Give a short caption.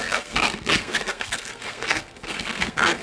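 Latex modelling balloons squeaking and rubbing against each other in quick, irregular strokes as the neck of a 6-inch quick link is twisted and wrapped around the small bubbles of a 5-inch round balloon.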